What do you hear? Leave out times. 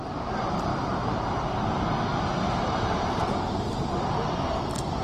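Jet airliner engines at takeoff thrust, a steady rushing roar as an Airbus A320-family jet climbs out.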